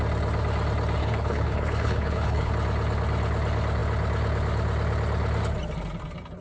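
Detroit Diesel two-stroke bus engine idling steadily and evenly, then shut off about five and a half seconds in and running down to a stop. A brief high chirp comes during the run-down.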